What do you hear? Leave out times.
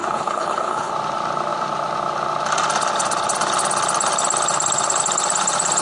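Lagun vertical milling machine running with an insert shell mill taking a light pass of about 20 thousandths across thin aluminum, over a steady machine hum.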